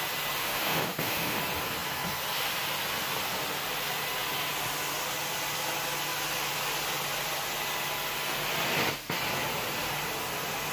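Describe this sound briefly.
Carpet-cleaning extraction wand drawn across carpet: the steady, loud hiss of its suction pulling water and dirt from the pile.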